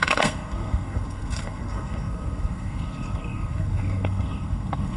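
A brief, loud rustle of leaves and branches as a cardboard pheromone trap is handled in an apple tree, then quiet with faint bird chirps.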